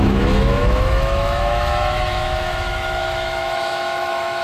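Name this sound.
horn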